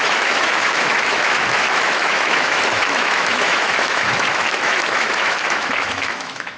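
Theatre audience applauding, a dense clatter of many clapping hands that fades away near the end, where a voice briefly speaks.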